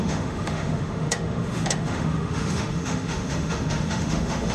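Steel spanner and tools clinking against a motorcycle brake pedal, with a couple of sharp metal clicks and, near the end, a louder clank that rings briefly, over a steady low hum.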